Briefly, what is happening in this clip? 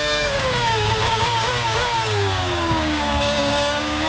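Formula 1 V8 engine on track, held at steady high revs.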